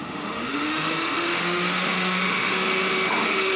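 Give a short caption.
Countertop blender switched on with a click.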